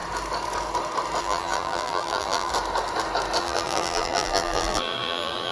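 RC Caterpillar tracked loader's electric motors and hydraulic pump whirring under load, with a dense rattle of clicking gear and track noise. About five seconds in it switches abruptly to the steadier, higher whine of an RC Volvo excavator's hydraulic pump.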